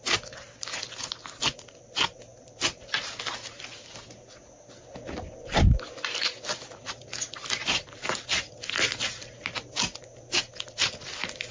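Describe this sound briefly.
Hands kneading and pressing glossy slime: runs of dense crackling and small pops as trapped air squeezes out of the folds, with short pauses between runs.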